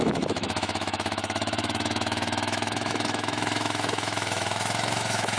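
ATV engine running steadily with an even, rapid exhaust pulse.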